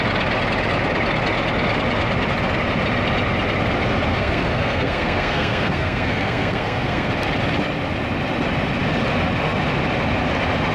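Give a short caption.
Class 47 diesel locomotive's Sulzer engine running as it hauls a train of coaches past and away, with the wheels of the coaches rolling steadily on the track.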